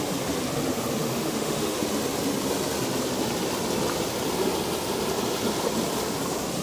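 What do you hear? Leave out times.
Shallow stream splashing over a small rocky cascade.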